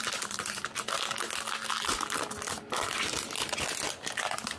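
Thin clear plastic packaging crinkling and rustling as it is unwrapped by hand, in quick irregular crackles.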